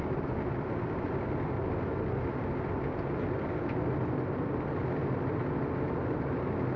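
Steady rush of airflow and engine noise inside a Boeing 777 flight deck during the final approach, even and unchanging, with a low hum beneath it.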